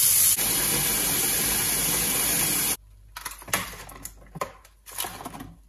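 Kitchen tap running into a stainless steel sink, the flow changing about half a second in and shutting off about three seconds in. Then a few light knocks and handling sounds around the sink.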